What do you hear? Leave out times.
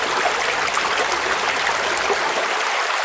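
Field recording of running water, a steady splashing hiss, played back through a high-pass filter whose cutoff is being swept.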